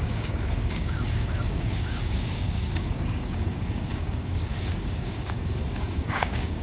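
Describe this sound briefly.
Steady, high-pitched chorus of crickets and other insects, with a faint low rumble underneath.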